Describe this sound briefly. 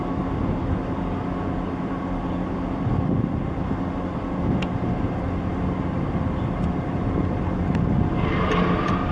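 Steady low drone of a large container ship's engines and machinery as it passes close by at slow harbour speed.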